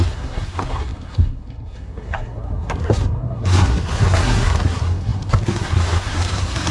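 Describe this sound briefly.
Rummaging through rubbish in a plastic wheelie bin: plastic bags and wrappers rustling and crinkling, with plastic drink bottles and aluminium cans knocking and clicking as they are handled. A steady low rumble runs underneath.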